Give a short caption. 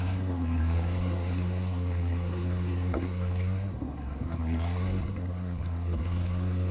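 Schield Bantam T35 cable excavator's LeRoi gasoline engine running steadily under digging load, with a few sharp metallic clanks from the cable gear and backhoe bucket.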